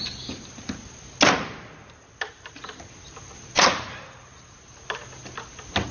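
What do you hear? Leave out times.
Pneumatic nail gun firing nails into pine siding boards.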